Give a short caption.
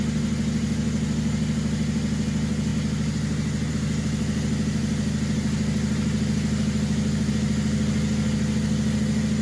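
Heavy truck's diesel engine heard from inside the cab while cruising on the highway: a steady, loud engine drone.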